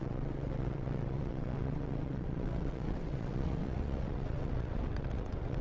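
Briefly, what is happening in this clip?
Motorcycle engine running steadily at cruising speed, with a constant rush of wind and road noise.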